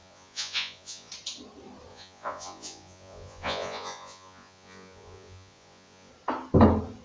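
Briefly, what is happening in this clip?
Pliers clicking and snipping at the electric instant shower's power cable in a string of short, sharp clicks.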